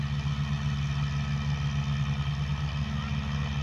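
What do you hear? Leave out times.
Tractor engines running steadily under load, towing a heavily loaded sugarcane trolley out of soft ground.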